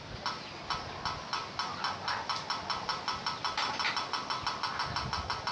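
A small 8 hp diesel engine driving a crop-grinding mill, running with a rhythmic ticking knock. The beat is sparse at first and quickens to about five a second by the end.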